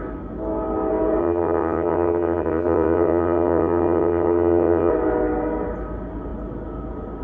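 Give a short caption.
Nathan K5LA five-chime air horn on a CSX AC44CW diesel locomotive sounding four blasts.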